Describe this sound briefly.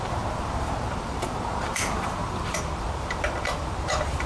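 Sharp, irregular metal clicks from a click-type torque wrench and its ratchet as the oil pump's M8 bolts are tightened to 20 Nm, some clicks coming in quick pairs.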